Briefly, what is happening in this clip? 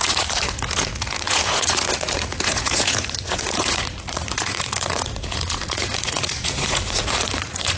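Crinkling and rustling of a foil-lined plastic Oreo snack-pack wrapper as it is handled and torn open by hand.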